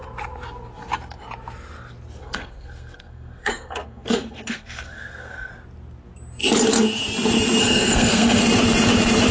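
A few clicks and knocks as the Kohler XT675 engine's flywheel is turned by hand to bring it off compression. About six and a half seconds in, an impact driver on the flywheel nut starts suddenly and runs steadily, spinning the engine over for a spark test.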